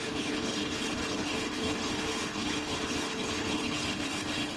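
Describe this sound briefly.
Santoker R6, a 6 kg gas-fired drum coffee roaster, running steadily mid-roast before first crack: an even whirr of its fan, drum and burner, with two steady hum tones.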